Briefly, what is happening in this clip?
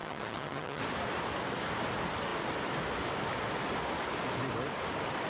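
Shallow mountain stream rushing steadily over rocks and boulders in riffles and small rapids close by, a continuous even rush of water.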